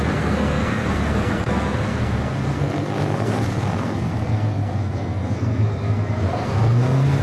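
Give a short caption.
Twin Allison V-1710 V12 engines of a Lockheed P-38 Lightning running at low power while it taxis: a steady deep drone.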